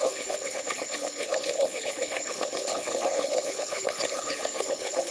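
Wooden spoon stirring and scraping peanut butter mixed with a little water in a metal saucepan: a steady run of irregular soft scrapes and knocks.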